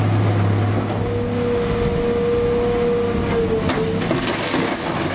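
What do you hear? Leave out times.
Caterpillar excavator's diesel engine running under load while its demolition shears crush and tear the wooden, fibreglass-sheathed hull of a boat, with crunching, cracking and splintering throughout.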